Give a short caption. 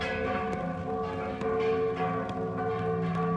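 Church bells of a Mexican parish tower ringing a festive repique, the peal that announces the patronal feast: several bells struck in quick, continuous succession, their tones ringing on and overlapping.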